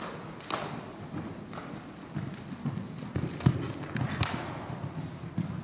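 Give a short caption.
A New Forest pony cantering on the sand footing of a riding arena: dull hoofbeats with a few sharper thuds scattered through.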